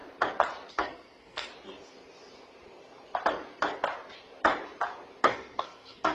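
Table tennis ball clicking off paddles and the table in a rally: sharp single ticks a few tenths of a second apart, a handful at first, then a pause of nearly two seconds, then a longer run of about nine. Picked up by a ceiling-mounted security camera's microphone.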